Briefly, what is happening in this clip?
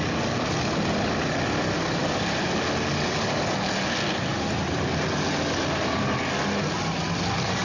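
Several stock car engines running hard together, loud and continuous, their pitches overlapping and rising and falling as the cars accelerate and back off.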